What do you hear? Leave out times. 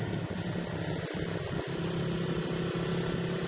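Motorcycle engine droning steadily under way, with a low hum.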